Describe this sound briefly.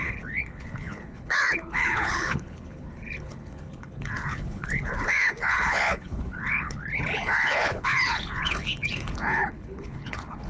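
A flock of house crows cawing while competing over food: many harsh calls overlapping, some in quick runs of several caws.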